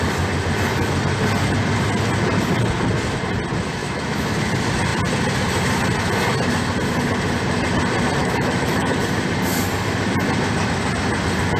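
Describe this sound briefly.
Steady rumble and clatter of steel wheels on rails from two passenger trains running side by side, heard loud through the open doorway of a moving coach.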